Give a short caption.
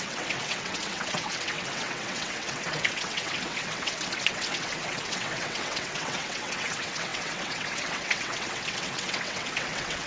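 Steady rain falling on grass, puddles and a gravel lane, with many separate drop hits standing out from the even hiss.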